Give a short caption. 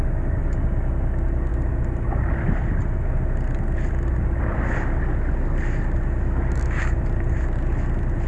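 Fishing boat's engine running steadily with a low hum, while waves slap against the hull several times.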